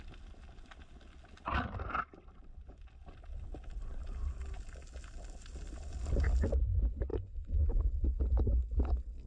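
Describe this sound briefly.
Underwater camera audio: a muffled low rumble and gurgling of water moving around the camera, heaviest in two stretches, with a few sharp clicks or knocks scattered through it.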